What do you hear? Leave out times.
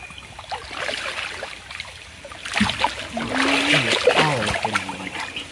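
Hooked catfish thrashing at the surface on a limb line, splashing and sloshing the water.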